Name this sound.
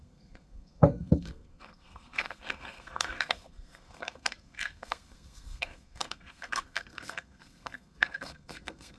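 packaging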